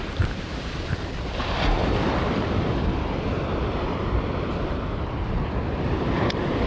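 Surf washing onto a sand beach, with wind buffeting the microphone. A few light knocks sound near the start.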